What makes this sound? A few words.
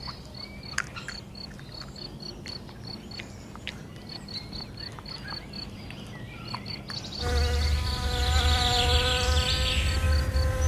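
wasp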